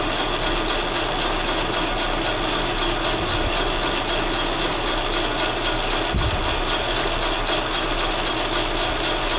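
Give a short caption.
Metal lathe running.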